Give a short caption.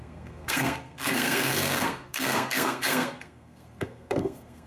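DeWalt 20V cordless impact driver running a socket onto the bench vise's mounting nuts, tightening them down.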